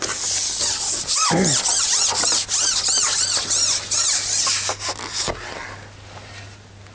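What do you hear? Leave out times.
Carbon fishing pole being handled and slid, its sections rubbing with a scraping hiss and a short falling squeak.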